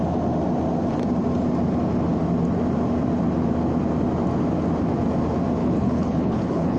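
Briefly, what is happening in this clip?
Steady drone inside the cabin of a Boeing 737-300 in flight: its CFM56-3 turbofan engines and rushing airflow, with a steady low hum.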